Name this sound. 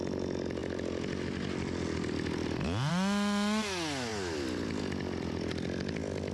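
chainsaw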